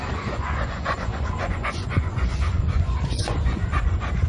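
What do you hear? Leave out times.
American Bully dog panting close to the microphone while playing, open-mouthed, with bumps and rubbing as the phone is jostled against it.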